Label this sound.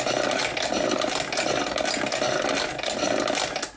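sewing machine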